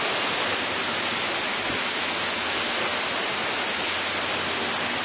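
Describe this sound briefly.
Hurricane wind and driving rain: a loud, steady rushing noise with no let-up.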